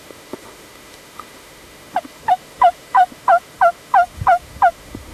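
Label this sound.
turkey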